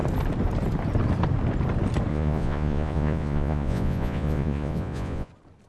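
Many horses' hooves clip-clopping with the general noise of a mounted party on the move. It cuts off abruptly about five and a half seconds in.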